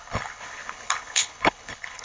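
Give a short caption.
Plastic arms of a small folding camera drone clicking as they are swung out by hand.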